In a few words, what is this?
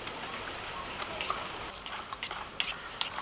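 whisk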